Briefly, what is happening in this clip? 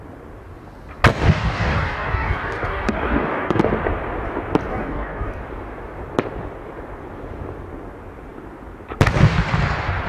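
Aerial firework shells bursting.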